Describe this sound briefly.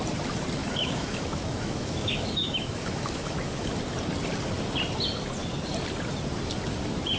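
Steady trickling, running water.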